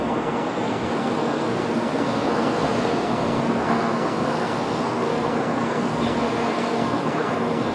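Kyushu Shinkansen Sakura train pulling into a station platform: a steady rolling rumble with a low, even hum.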